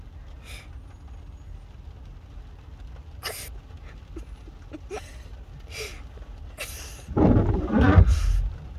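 Iveco side-loader garbage truck's diesel engine running low while its lifting arm empties a kerbside bin. A few short knocks come during the lift, then a loud, rough burst of about a second and a half near the end.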